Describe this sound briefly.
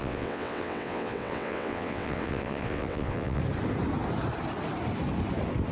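Steady loud rush of river water, with wind buffeting the microphone in low, uneven rumbles.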